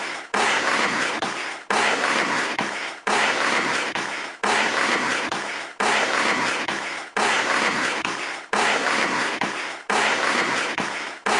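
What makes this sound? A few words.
applause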